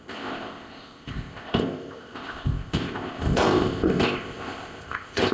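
Padel ball struck back and forth with padel rackets in a rally: a series of sharp pops, each with a short echo. The loudest hits come about three and a half seconds in and again near the end.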